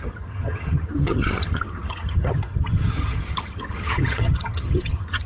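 Water slapping and lapping against the hull of a small anchored boat in three low surges, with scattered light clicks and knocks in between.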